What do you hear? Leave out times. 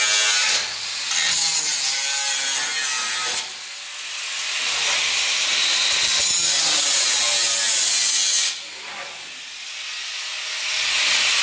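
A 4.5-inch angle grinder cutting into the sheet steel of a pickup door top, its motor whine rising and falling with load. It runs in several long cuts with short lulls between them.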